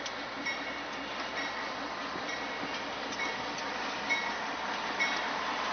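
Norfolk Southern diesel freight train approaching, its locomotives and wheels on the rails growing slowly louder, with scattered sharp clicks and short squeaks.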